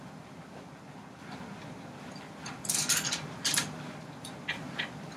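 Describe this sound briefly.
Classroom room noise while students work quietly: scattered small clicks, taps and brief rustles over a low steady hum.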